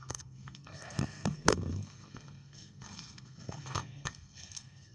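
Crinkling and rustling with scattered light clicks and taps: small kit parts and their packaging being handled.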